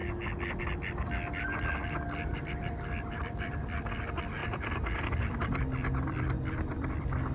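Mallard ducks quacking in a rapid, continuous chatter of many short calls.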